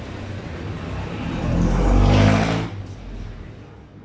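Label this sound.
motor vehicle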